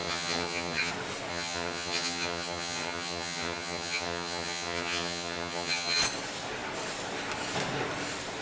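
Steel spanner clinking against the hex nut and mandrel of a stopped lathe as it is put on and taken off the nut. There are scattered sharp clinks, with the loudest clank about six seconds in, over a steady background noise.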